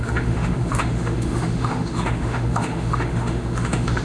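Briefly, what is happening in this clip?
Australian Terrier puppy lapping water from a bowl.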